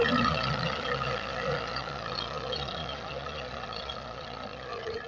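Massey Ferguson 240 tractor's three-cylinder diesel engine running steadily as it works the soil with its front blade, slowly growing fainter.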